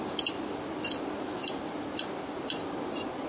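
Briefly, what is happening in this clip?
Small bell on a cat's collar tinkling faintly.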